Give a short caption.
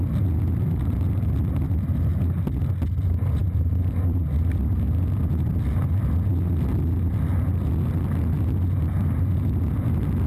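Longboard wheels rolling fast over asphalt: a loud, steady low rumble.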